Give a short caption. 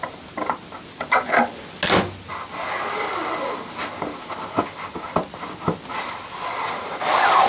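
Hand-work handling noise.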